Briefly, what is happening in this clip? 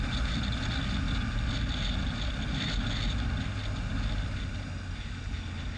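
Motorcycle engine running under way with wind rushing over the microphone, the level swelling and easing.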